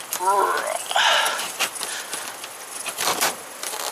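Two sharp metallic clicks a fraction of a second apart, about three seconds in, as the parts of a metal ceiling light fixture are handled and fitted back together. A brief unworded voice sound comes before them.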